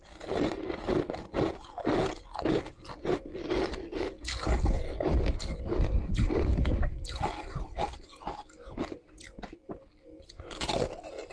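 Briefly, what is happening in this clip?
Close-miked biting and crunching of hard frozen flavoured ice, a run of sharp cracks and crackles with heavier chewing crunches at times.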